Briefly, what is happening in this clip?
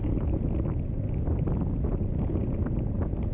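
Steady wind rush over the microphone of a camera riding on a moving mountain bike, mixed with tyre noise and small rattles from the dirt road.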